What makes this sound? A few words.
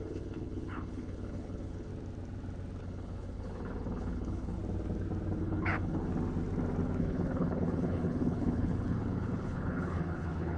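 puppy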